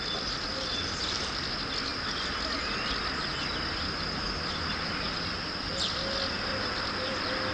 Monção, Portugal - Monção ambient
Monção general ambient. DAT recording (Tascam DAP1), cardioid mic (AKG CK91)
12 June 2005, 11:15